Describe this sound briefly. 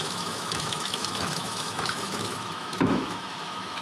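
Hot water running steadily from a sink faucet into a deer skull's brain cavity, flushing out the softened brains.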